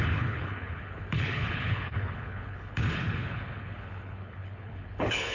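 Basketball bouncing on a hardwood gym floor: sharp, single bounces about every second and a half, each followed by a long echo in the large hall, with a sharper doubled knock near the end. A steady low hum runs underneath.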